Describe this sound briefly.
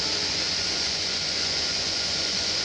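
Loud, steady machinery noise in a locomotive workshop, with a constant high hiss.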